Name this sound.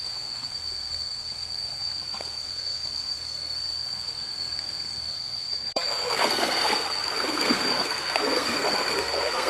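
water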